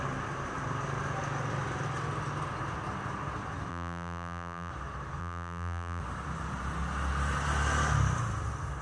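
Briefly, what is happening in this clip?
Steady background motor rumble.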